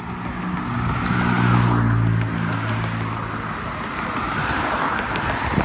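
Cars driving past on the road, an engine hum swelling to its loudest about one and a half seconds in as one goes by, over steady traffic and tyre noise.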